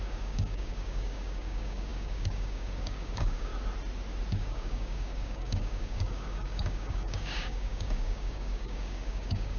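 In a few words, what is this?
computer mouse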